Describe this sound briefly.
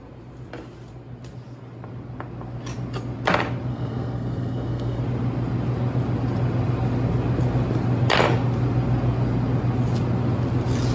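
Sole skin being torn off by hand in short rasping pulls, with a few sharp knocks on a plastic cutting board, over a steady low hum.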